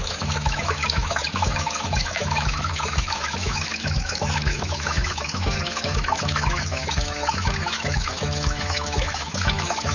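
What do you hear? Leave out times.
Water trickling and splashing steadily as a small indoor tabletop waterfall fountain runs, its streams falling from the cement tiers into the basin.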